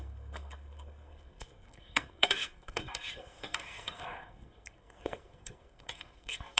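Spoon and fork clinking and scraping against a metal plate of noodles in short irregular clicks, the sharpest about two seconds in, mixed with the soft mouth sounds of eating noodles.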